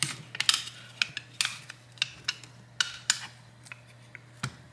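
Thin pry tool working under the glued screen glass of an iPad Air 2: a string of short, irregular scrapes and clicks as it is levered along the edge to break the adhesive.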